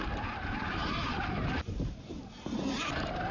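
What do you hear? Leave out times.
Sur-Ron X electric dirt bike ridden fast on a rough dirt trail: wind rushing over the helmet microphone, with the electric motor's whine rising and falling in pitch.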